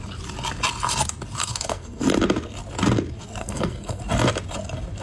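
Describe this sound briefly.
Close-up crunching and chewing of frozen shaved ice, a rapid, irregular run of sharp crunches.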